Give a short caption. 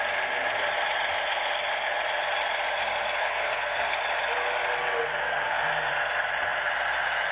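HO scale model diesel locomotives running along layout track: a steady rolling clatter and rattle of small metal wheels on rail, with motor whir.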